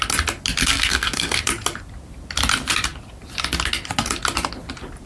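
Typing on a computer keyboard: quick runs of keystrokes in several bursts with short pauses between, stopping near the end.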